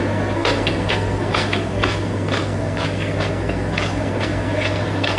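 Eating a raw salad up close: irregular crisp clicks from chewing crunchy vegetables and a metal fork tapping and picking at a glass plate, over a steady low hum.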